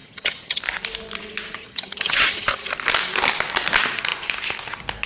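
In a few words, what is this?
candy wrapper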